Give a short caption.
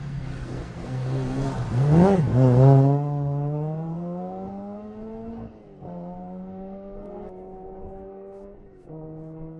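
Rally cars at speed on a sprint course, their engine notes climbing and dropping with each gear change.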